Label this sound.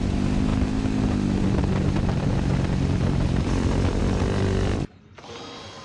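motorcycle engine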